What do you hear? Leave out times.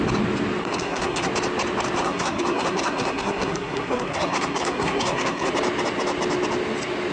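A coin scraping the coating off a paper scratch-off lottery ticket in many quick, short strokes, with a faint steady hum underneath.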